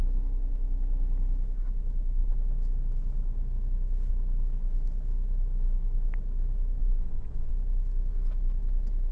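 Car engine running low and steady, heard from inside the cabin as the car reverses slowly during a parallel park.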